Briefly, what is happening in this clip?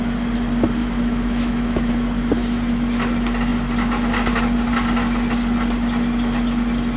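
Steady low hum on one even tone.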